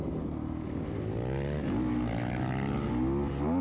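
Dirt bike engine running under way, its revs rising and falling repeatedly as the rider rides on, with a quick rev up and drop near the end.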